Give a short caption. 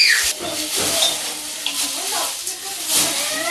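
Thin plastic bag crinkling and rustling as it is pulled onto a hand as a glove, with short high-pitched calls in the background.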